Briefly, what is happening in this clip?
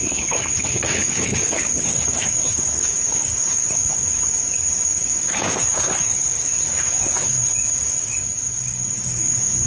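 Steady high-pitched drone of insects.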